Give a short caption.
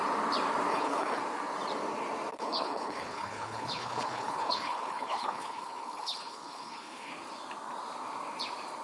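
Eurasian tree sparrows chirping: short, scattered high chirps.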